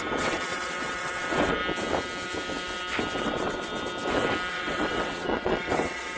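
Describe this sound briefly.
Compressed-air paint spray gun hissing in repeated bursts as it sprays primer, over a steady electric buzz.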